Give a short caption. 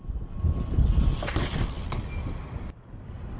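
BMX bike riding on concrete and asphalt: a low rumble of rolling tyres and wind on the microphone, broken by several sharp knocks as the bike lands and strikes ledges, with abrupt changes where one clip cuts to the next.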